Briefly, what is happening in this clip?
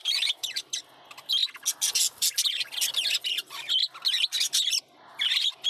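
A flock of budgerigars chirping and chattering, many quick high calls overlapping almost without a break, with a few short lulls.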